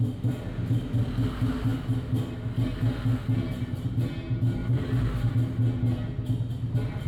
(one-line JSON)
{"title": "Shuidui St., Tamsui Dist. - Walking in a small alley", "date": "2017-03-23 14:25:00", "description": "temple fair, Walking in a small alley", "latitude": "25.18", "longitude": "121.44", "altitude": "54", "timezone": "Asia/Taipei"}